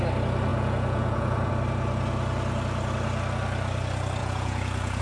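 New Holland 3630 tractor's diesel engine running steadily at about 1200 rpm while driving a super seeder, a constant low hum with no change in pitch.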